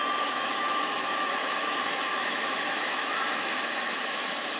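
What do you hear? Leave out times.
Boeing 777-300ER's GE90 turbofan engines running at taxi power: a steady high whine over a rushing hum.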